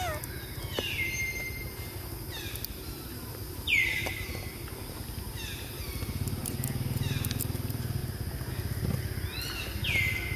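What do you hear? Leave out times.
Repeated high-pitched animal calls, each sliding down in pitch and briefly holding at the bottom, about seven in all.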